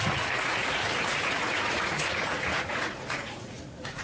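Audience applauding, a dense patter of claps that dies away about three and a half seconds in.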